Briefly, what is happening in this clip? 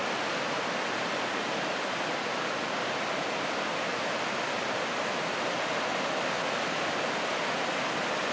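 Steady, unbroken rushing noise of ocean surf breaking, even in level with no separate wave crashes standing out.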